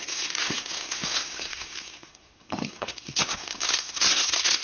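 Tissue paper in a sneaker box crinkling and rustling as a shoe is unwrapped and lifted out. It pauses briefly about two seconds in, then comes back in louder bursts.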